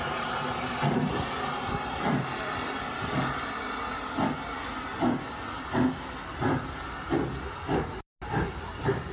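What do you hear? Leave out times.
Steam locomotive starting away: steam hissing.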